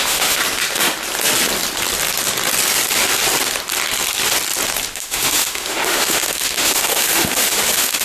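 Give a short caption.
Packaging crinkling and rustling as a parcel is unpacked by hand.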